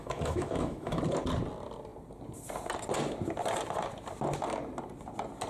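Plastic toy stunt car being picked up and turned in the hands: scattered clicks, taps and light rattles of hard plastic.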